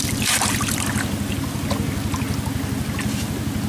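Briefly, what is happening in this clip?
Water sloshing and splashing around a person wading waist-deep and pulling water hyacinth along a bamboo fish fence. There are a few sharper splashes.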